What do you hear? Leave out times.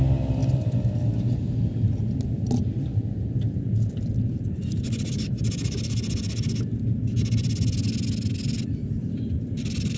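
Steady low rumble of road traffic.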